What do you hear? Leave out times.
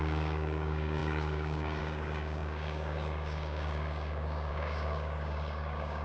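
Single-engine light propeller plane flying past, its engine drone steady in pitch.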